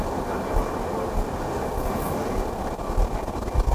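Low, steady rumble of room background noise with a few soft low knocks.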